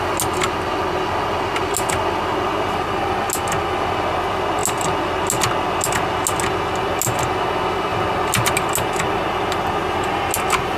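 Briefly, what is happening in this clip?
Single key presses on a KLIM Domination mechanical keyboard with blue switches: sharp, separate clicks at irregular intervals, some in quick pairs, rather than continuous typing. A steady low hiss runs underneath.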